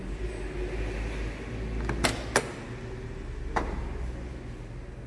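Cab door of a 1985 Volkswagen Kombi being opened: the chrome push-button handle and latch give a few sharp metallic clicks, two close together a little over two seconds in and another just before four seconds, over a low steady hum.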